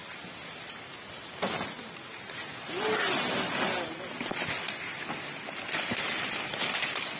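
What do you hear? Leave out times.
Machete chops into toko palm leaf stalks, a few sharp separate strikes, between swells of dry rustling as the big fan-shaped fronds are pulled through the undergrowth and handled.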